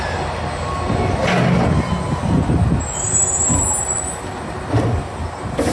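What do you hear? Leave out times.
Electric side-loading garbage truck at work: a steady whine from its drive and the automated arm's hydraulics, with loud clunks and knocks as wheelie bins are lifted, emptied into the hopper and set down.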